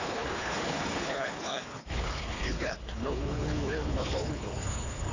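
Suitcase wheels rolling over pavement, a steady rattling noise that cuts off sharply about two seconds in. After that comes the low steady rumble of a moving car heard from inside the cabin, with a voice talking over it.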